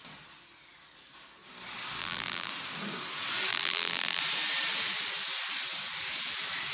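Electric drill boring into the steel ceiling framing: a hissing whir that builds about two seconds in, runs strongest through the middle, and fades near the end.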